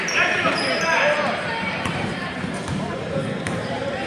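Basketball game sounds in a gymnasium: the ball bouncing on the court and short high sneaker squeaks in the first second or so, under the chatter of spectators' voices.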